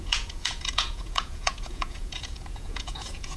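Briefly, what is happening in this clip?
Light plastic clicks and taps from handling the Makerfire Armor 65 Lite's small plastic transmitter as its sticks are worked.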